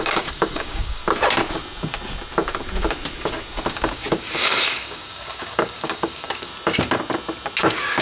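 Leftover length of insulated wire being coiled up by hand: irregular light clicks and rustles of the wire against itself and the hand, with a brief swishing rub about four and a half seconds in.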